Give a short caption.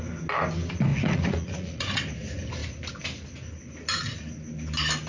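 Scattered clinks and knocks of a metal spoon against a glass plate during a meal, with dishes being washed and water running at a sink in the background.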